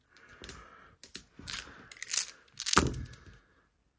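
A handful of plastic dice clicking and rattling together in the hand, then thrown into a felt-lined dice tray with one sharp, heavier hit about three seconds in.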